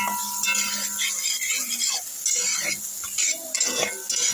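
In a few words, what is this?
stirring pot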